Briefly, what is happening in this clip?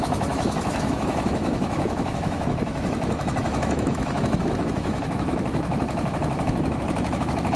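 Engine of a narrow wooden long-tail boat running steadily at cruising speed, heard from on board as a constant drone.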